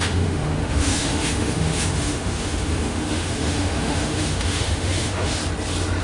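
Irregular soft rubbing and scratching noises, roughly every half second, over a steady low hum.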